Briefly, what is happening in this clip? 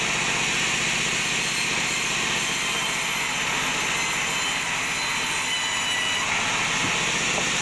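Sawmill band saw running steadily with a continuous mechanical drone and hiss.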